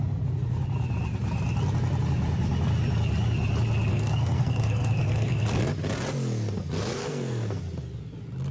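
Classic V8 cars leaving at low speed, engines running steadily: a Chevrolet Camaro SS, then a Shelby Cobra-style roadster with side exhausts. About five and a half seconds in, an engine is revved twice in quick succession, each rev rising and falling in pitch.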